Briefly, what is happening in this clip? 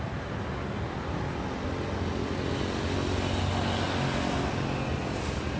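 Boeing 737-800's CFM56 jet engines running at taxi power as the airliner taxis and turns on the ground.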